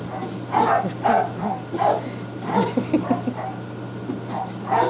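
An animal giving short, sharp, high calls over and over, eight or nine in all, over a steady low hum.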